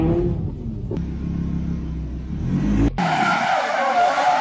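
Ferrari 308 rally car's engine running hard on a wet road. About three seconds in, the sound changes abruptly to a wavering tyre squeal as the car slides.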